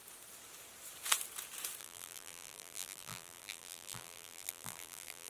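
Rotten wood crackling and splitting as bare hands pry a decayed log apart, with scattered light clicks and snaps, the sharpest about a second in, over a faint steady hiss.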